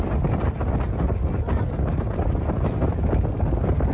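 Wind buffeting the microphone on a moving boat, over the rush of water churned up in the boat's wake.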